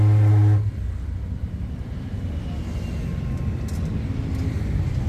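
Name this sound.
machine hum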